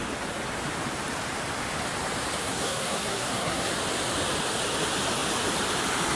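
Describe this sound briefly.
Steady rush of a river tumbling over rock cascades and small waterfalls.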